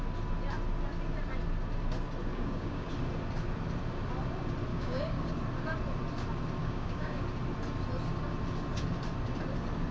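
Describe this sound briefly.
Echizen Railway MC6001 electric railcar standing still, heard from the driver's cab: a steady hum of its onboard equipment with a thin high tone.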